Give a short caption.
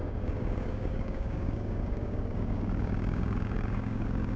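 Cruiser motorcycle engine running steadily under way, heard from the rider's seat, its pitch rising slowly a few times as the throttle is rolled on through the curves.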